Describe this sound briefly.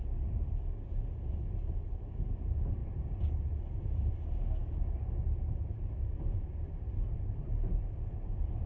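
Passenger train running at speed, a steady low rumble heard from inside the carriage, with a few faint clicks.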